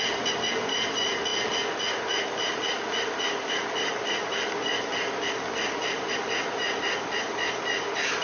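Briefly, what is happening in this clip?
Small robot's electric drive motors running under line-following control: a steady whine broken by many irregular clicks as the motors are switched on and off a few steps at a time.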